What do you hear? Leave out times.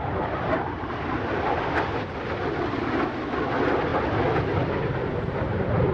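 Two F-35C Lightning II fighters flying past in formation, the loud, steady jet noise of their single Pratt & Whitney F135 turbofan engines filling the air.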